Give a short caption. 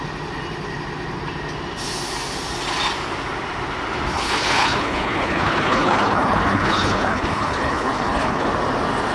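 Freight train led by a Norfolk Southern diesel locomotive, its engine running under a steady rumble.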